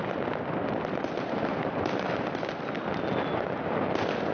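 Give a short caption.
Many fireworks going off together: a dense, unbroken barrage of bangs and crackling.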